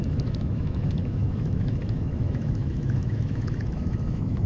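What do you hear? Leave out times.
Steady low rumble of wind buffeting the action-camera microphone.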